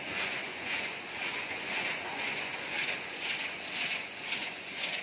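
DGM automatic flatbed die-cutting machine with stripping running at about 7,000 sheets an hour. The press cycles in a steady mechanical rhythm of about two strokes a second, one stroke per sheet.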